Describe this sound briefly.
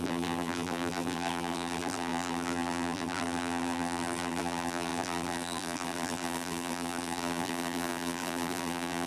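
Heavy diesel machinery running steadily.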